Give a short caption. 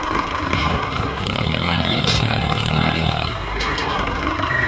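A truck engine running with a reversing beeper.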